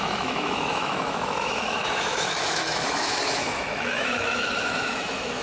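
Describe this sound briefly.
Radio-controlled model vehicles running over a steady hall background.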